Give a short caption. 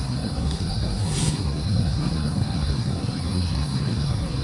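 Steady high insect chirring over a low hum, broken by a few sharp clicks.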